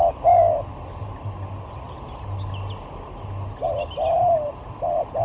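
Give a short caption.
Spotted doves cooing.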